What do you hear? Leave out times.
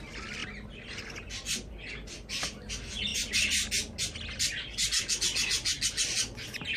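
Budgerigar chick's food-begging calls while being syringe-fed.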